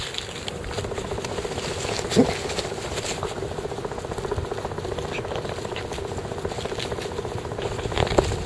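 Puppies scuffling and playing on grass, with light patter and rustling over a faint steady hum, and one brief squeak about two seconds in.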